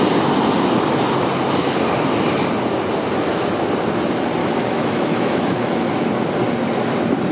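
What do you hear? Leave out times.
Airbus A340-600's four Rolls-Royce Trent 500 jet engines at takeoff thrust during the takeoff roll.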